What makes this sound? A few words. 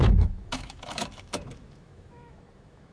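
car door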